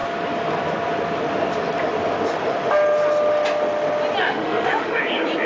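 Bombardier Innovia Metro Mark 1 (ICTS) People Mover train running along its elevated guideway: a steady rolling rumble with a thin steady whine from its linear-induction drive. Just past the middle a second, stronger steady tone sounds for about a second and a half, then stops.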